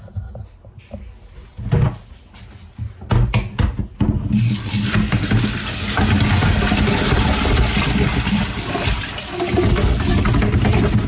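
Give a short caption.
Limewater and pumpkin cubes poured from a pot into a plastic colander in a stainless steel sink.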